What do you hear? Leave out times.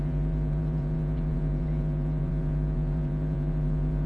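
Steady electrical mains hum: a low buzz made of several fixed tones that do not change.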